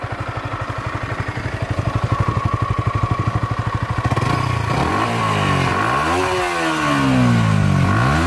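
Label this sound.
motorcycle engine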